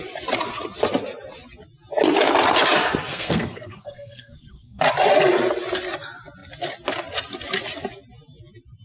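Cardboard box being opened and rummaged, with a VHS cassette taken out and handled: two bursts of rustling and scraping, one about one and a half seconds in and one about four and a half seconds in, with a few light clicks near the start.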